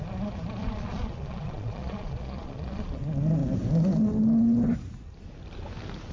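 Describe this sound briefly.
Baitcasting reel cranked during a lure retrieve, its gears whirring in a pitch that wavers with the cranking speed. The whir climbs and gets louder as the reeling speeds up.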